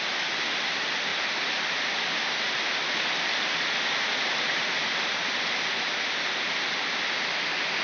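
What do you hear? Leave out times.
Heavy rain falling steadily: an even, unbroken hiss of a downpour.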